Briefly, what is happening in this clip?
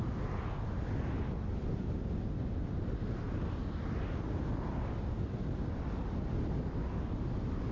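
Steady wind and road noise from a car driving at road speed, a low rumble with wind buffeting the microphone. A few brief swells as oncoming cars pass.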